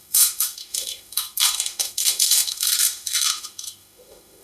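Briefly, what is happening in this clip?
Eggs knocked against the rim of an enamel pot.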